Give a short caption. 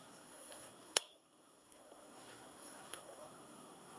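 Capuchin monkey biting and chewing on a fringed toy close to the microphone, a steady wet chewing and crunching, broken by about five sharp clicks.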